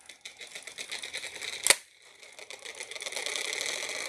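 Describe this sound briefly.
A VEX IQ plastic disc dispenser's purple hand wheel being spun, its plastic parts clattering in a fast run of clicks, with three sharp clacks of plastic discs dropping out onto the field.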